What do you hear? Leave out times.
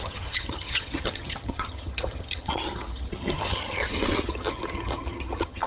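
Close-miked eating sounds: a person chewing mouthfuls of noodles and rice, with many irregular sharp, wet clicks.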